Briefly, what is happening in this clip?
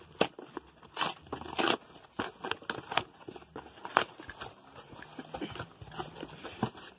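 Clear packing tape being cut and pulled off a cardboard shipping box and the box opened: irregular bursts of tearing, scraping and crinkling.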